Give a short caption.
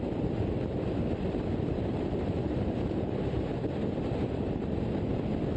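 Honda S2000 four-cylinder engine in a Westfield clubman car running hard at racing speed, its note falling as it slows for corners and rising again as it accelerates out, under a heavy rush of wind noise in the open cockpit.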